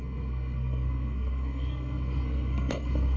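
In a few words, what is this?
cricket bat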